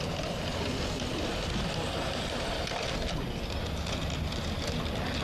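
G-scale model train running along its track: a steady rushing noise with scattered sharp clicks, the loudest cluster about two and a half seconds in.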